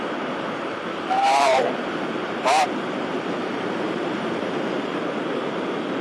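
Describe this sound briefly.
Steady rush of wind and road noise from a motorcycle riding at highway speed, heard from the rider's camera.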